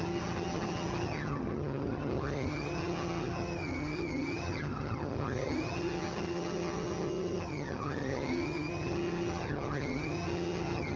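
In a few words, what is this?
race car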